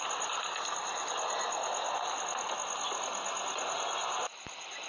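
Steady high-pitched insect trill with a few light clicks and taps from parts being handled under the hood. The trill cuts off abruptly about four seconds in.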